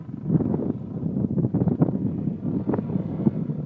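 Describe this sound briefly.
Dirt bike engine revving unevenly as it climbs a steep, rough single-track hill.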